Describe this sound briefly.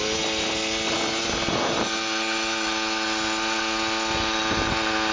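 Piaggio Ciao moped's new 50cc two-stroke engine with a 43 mm DEPS exhaust, running in on its first kilometres.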